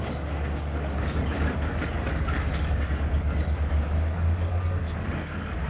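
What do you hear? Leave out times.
Heavy diesel engine of earthmoving machinery running steadily under load, a deep, even hum with occasional light metallic clanks.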